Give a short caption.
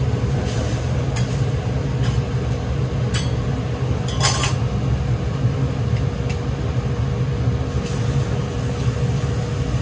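Steady low rumble of kitchen equipment around a steel teppan griddle, with scattered sharp clicks of metal utensils on the plate.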